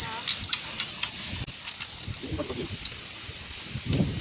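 Insects chirring: a steady, high, pulsing buzz that breaks off briefly about three and a half seconds in and then starts again.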